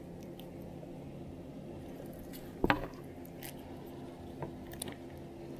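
Hands handling a freshly caught crappie and working the hook free, with one sharp knock about two and a half seconds in and a couple of faint clicks later, over a steady low hum.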